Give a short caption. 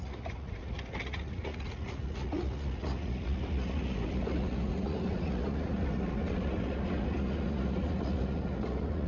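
Passenger train passing at close range: the cars' wheels clicking over rail joints, building steadily louder.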